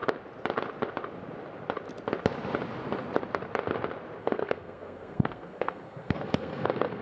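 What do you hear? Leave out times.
Aerial fireworks display heard from about 700 m away.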